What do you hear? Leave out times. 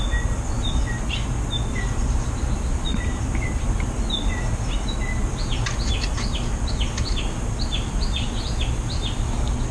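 Small birds chirping and trilling over a steady low rumble of outdoor background noise.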